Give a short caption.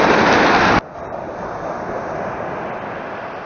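Small sea waves breaking and washing onto a sandy beach, with wind on the microphone.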